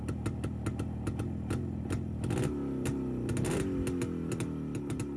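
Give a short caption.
A 1963 Jawa 354 motorcycle's two-stroke engine idles steadily.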